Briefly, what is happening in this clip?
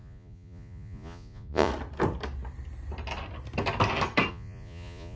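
Black metal latch on wooden window shutters being worked by hand: a few sharp clicks and wooden knocks as the shutters are unlatched and swung open.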